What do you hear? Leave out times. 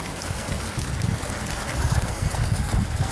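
Wind buffeting the microphone in gusts, with dogs splashing as they run and wade through shallow water.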